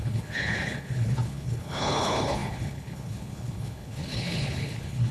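A woman breathing softly: a few quiet breaths, the longest and fullest exhale about one and a half seconds in.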